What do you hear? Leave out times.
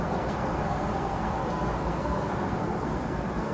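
Steady low rumble inside a jet airliner's cabin, the even mix of engine and air-conditioning noise.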